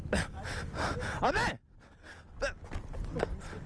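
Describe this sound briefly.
A man gasping and grunting in short breathy outbursts during a scuffle, over a steady rumble of wind and handling noise on the body-worn camera.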